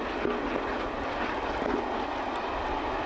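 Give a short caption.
LMS Royal Scot class 46100, a three-cylinder 4-6-0 steam locomotive, working a passenger train at speed, heard from afar as a steady rushing exhaust and train rumble.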